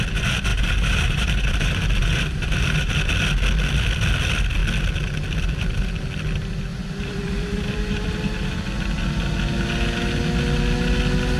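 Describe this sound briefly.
Kawasaki Versys 1000's inline-four engine running hard at highway speed under rushing wind.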